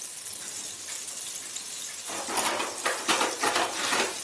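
Liquid plant-based margarine sizzling and bubbling in a pan on the hob's highest setting as it heats to frying temperature. It crackles louder from about two seconds in.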